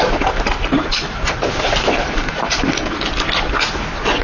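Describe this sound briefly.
Close-miked eating: noodles slurped in several loud bursts.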